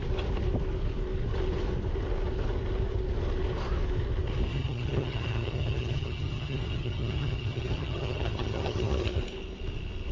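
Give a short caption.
Bicycle riding heard from an action camera: wind rumbling on the microphone over tyre noise.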